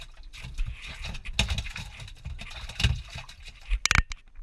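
Water sloshing and splashing in a boat's livewell as a hand moves through it, with a louder knock or splash about four seconds in.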